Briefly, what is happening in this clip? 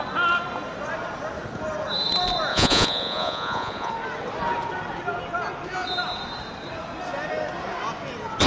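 Crowd chatter echoing in a busy wrestling gym.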